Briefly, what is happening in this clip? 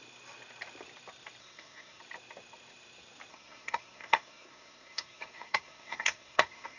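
Small screwdriver turning tiny screws into a plastic model's floor panel.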